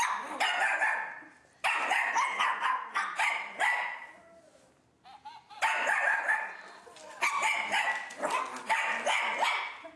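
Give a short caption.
Shih Tzu puppies barking in repeated quick runs of high yaps, about eight bursts with short pauses between them.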